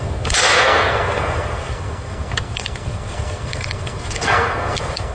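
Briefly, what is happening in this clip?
Clatter of hand tools on metal parts: a string of irregular knocks, clunks and clicks.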